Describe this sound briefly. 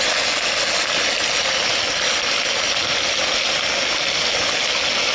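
Pork, mushrooms and mixed vegetables frying in a wok: a steady sizzling hiss.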